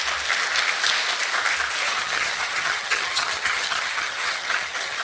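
Audience applauding, a dense patter of many hands clapping that starts suddenly and eases off near the end.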